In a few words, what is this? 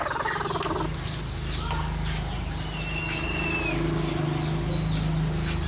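bird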